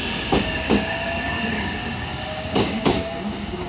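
JR West electric commuter train pulling out, its wheels clacking over a rail joint: three pairs of clacks as the last bogies pass, the loudest pair just before the end. Under the clacks a steady rumble and a faint whine rising slightly in pitch.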